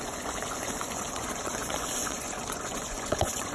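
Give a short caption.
A pot of tomato-based pork stew simmering with a steady bubbling hiss.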